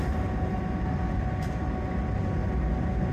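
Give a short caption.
Tobu 8000-series electric train (set 8111F) standing at the platform, its equipment humming steadily.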